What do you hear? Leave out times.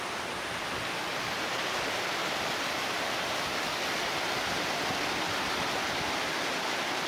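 Rain-swollen stormwater rushing down a concrete canal, a loud steady rush.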